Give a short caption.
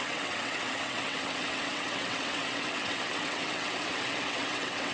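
Radial aircraft engine on a trailer test rig, running steadily with its propeller turning.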